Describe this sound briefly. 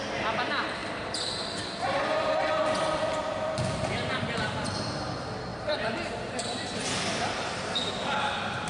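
A basketball bouncing on a hard indoor court, mixed with players' voices calling out, echoing in a large gym hall.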